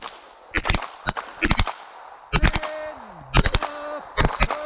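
Pistol shots at a shooting range: about fifteen sharp reports, many in quick clusters of two or three, as more than one shooter fires at once. A short ringing tone trails some of the shots, one of them gliding down in pitch.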